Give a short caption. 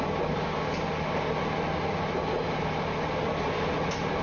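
Diesel railcar engine running steadily as the train travels along the track, heard from the front of the car.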